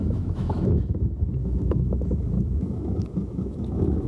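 Wind buffeting the microphone in an uneven low rumble, with scattered light clicks and knocks.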